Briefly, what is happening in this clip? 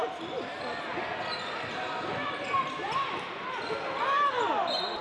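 Live sound of an indoor basketball game. Sneakers squeak on the hardwood court in several short sliding chirps, and a basketball bounces, under a constant murmur of voices in a large, echoing gym.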